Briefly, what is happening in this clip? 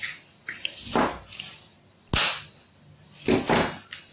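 Eggs being cracked open by hand over a ceramic dish: scattered crackles and taps of eggshell.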